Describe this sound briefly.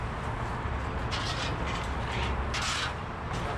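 An overturned utility truck being winched upright by a heavy rotator wrecker: repeated short scraping and rasping sounds from the shifting truck body over a steady low engine rumble.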